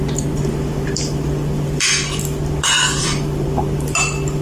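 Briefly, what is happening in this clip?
A metal spoon clinking and scraping against a ceramic bowl and plate in scattered short strokes.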